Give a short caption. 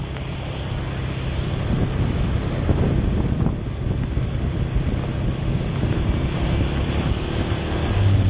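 Motor scooter engine running while riding, under a steady rush of wind and rain noise. The sound cuts off and restarts abruptly several times.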